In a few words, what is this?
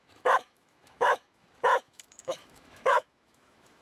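dog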